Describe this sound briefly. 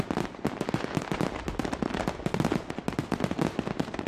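Luigi Di Matteo fireworks display.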